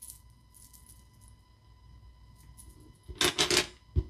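A rosary's beads clicking as it is handled: a few light clicks just after the start, then a louder jangling clatter lasting about half a second near the end as it is set down.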